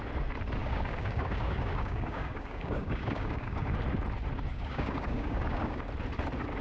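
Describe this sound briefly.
Mountain bike ridden fast over rocky singletrack, heard through an action camera: wind rumbling on the microphone over the tyres crunching and the bike rattling on rocks and pebbles.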